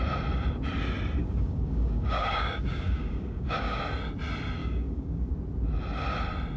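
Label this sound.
breathing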